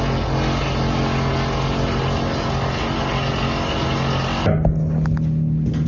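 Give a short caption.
A machine runs steadily with a low hum under a broad, even noise.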